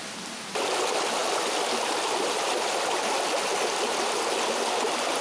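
Running water of a mountain stream, a steady dense splashing that cuts in abruptly about half a second in and cuts off just before the end; before it, a quieter steady hiss.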